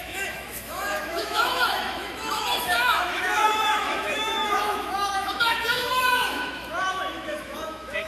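Several people's voices talking and calling out at once in a large gym hall, with a longer held shout near the end.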